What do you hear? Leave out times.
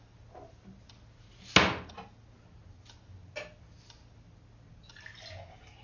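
Scattered knocks and clicks of objects being handled.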